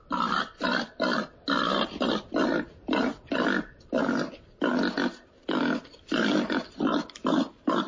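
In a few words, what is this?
babirusa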